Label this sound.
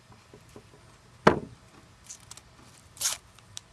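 painter's tape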